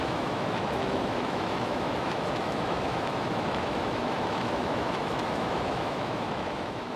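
Steady hiss-like background noise with no distinct events, fading out near the end.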